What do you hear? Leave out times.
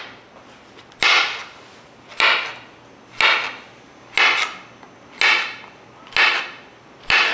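Kitchen knife slicing a ripe plantain into rounds.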